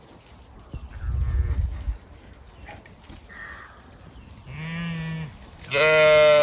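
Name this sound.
sheep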